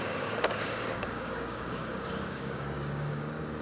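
Low, steady drone of circling military helicopters at a distance, swelling slightly around three seconds in. Two sharp clicks in the first second.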